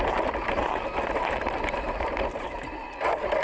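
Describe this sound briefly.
Axial Deadbolt RC trail truck driving over snow and dirt, heard from a camera mounted on the truck: its electric motor and geared drivetrain whine steadily over a constant rattle of the chassis and tyres.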